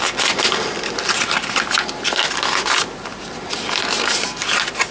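Foil retort pouch crinkling and rustling as it is squeezed and scraped to empty sticky toffee pudding into a bowl, in irregular soft crackles with a short lull about three seconds in.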